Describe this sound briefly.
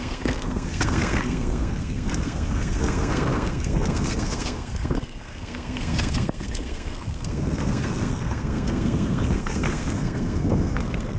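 Wind buffeting the microphone and mountain bike tyres rolling fast over a packed-dirt trail, with frequent rattles and knocks from the bike over bumps.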